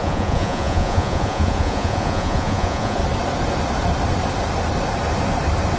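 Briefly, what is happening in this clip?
Steady road and engine noise of a car being driven, heard from inside the cabin: an even rumble with no breaks or sudden events.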